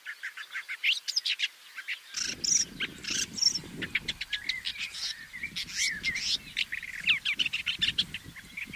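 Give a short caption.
Woodchat shrike singing: a long, unbroken run of rapid short chirps and varied notes.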